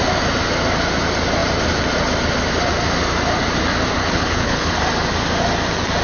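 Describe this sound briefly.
Heavy typhoon rain falling steadily on trees and rooftops: an even, unbroken hiss.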